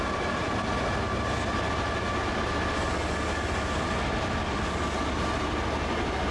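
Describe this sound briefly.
A Class 67 diesel-electric locomotive with a GM two-stroke V12 is hauling Mk3 coaches away from the platform. A steady low engine drone sits under a whine that rises slowly as the train gathers speed, with the coaches rolling past close by.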